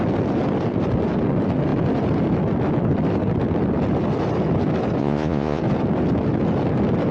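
Loud, steady wind buffeting the microphone of a camera on a moving motorcycle, a dense rumbling rush with no separate engine note standing out.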